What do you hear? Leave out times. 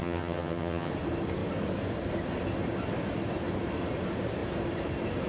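Norfolk Southern diesel freight locomotive's multi-chime air horn.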